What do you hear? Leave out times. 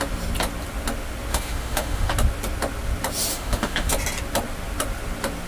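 Spoons and forks clicking and scraping irregularly against ceramic plates while eating, over a low steady hum that the diners put down to their noisy electric pan.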